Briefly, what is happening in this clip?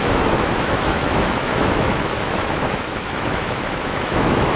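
Steady rushing wind noise on the onboard camera microphone of a large-scale model aircraft in flight, with a faint steady whine underneath.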